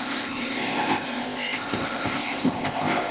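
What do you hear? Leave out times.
Turning chisel cutting a spinning wooden blank on a wood lathe: a continuous scraping hiss broken by many brief dips.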